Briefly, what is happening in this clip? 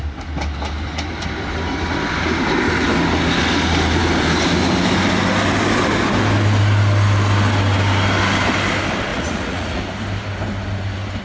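Class 150 Sprinter diesel multiple unit approaching and passing.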